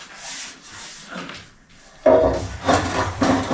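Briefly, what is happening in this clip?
Steel trowel scraping and spreading cement render on a wall in separate strokes.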